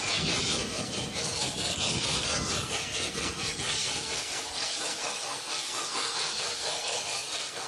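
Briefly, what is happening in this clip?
Rack-railway steam locomotive of the Schneebergbahn working hard, its exhaust a fast, continuous run of beats that fades gradually as the train draws away.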